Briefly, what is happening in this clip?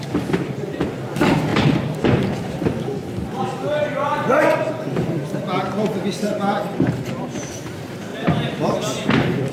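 Scattered thuds of gloved punches and feet on the ring canvas during a clinch, at irregular intervals, over faint distant voices.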